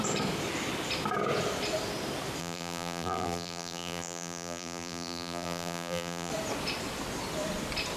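Fallow deer buck groaning in the rut: three short, low groans about two seconds apart, the middle one loudest. Small birds chirp faintly between them.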